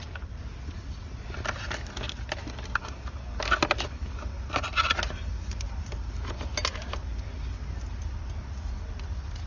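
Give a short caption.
Plastic wiring-harness connectors and loose wires rattling and clicking as they are handled, in several short bursts, over a steady low hum.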